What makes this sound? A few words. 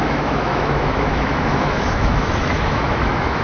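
street traffic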